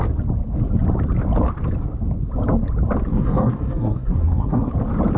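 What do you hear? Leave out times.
Wind buffeting the microphone over sea water lapping and splashing against the hull of a one-person outrigger canoe, a steady rumbling rush that rises and falls with the gusts.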